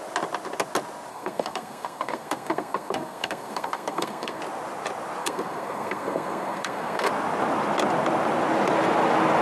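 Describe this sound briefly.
A screwdriver turning the screws of a 2012 Ford Focus's plastic air-filter housing cover, giving many small irregular clicks.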